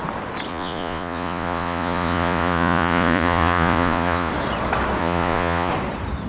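Road traffic on a highway: a steady hum of tyres, with one vehicle passing that swells and fades around the middle.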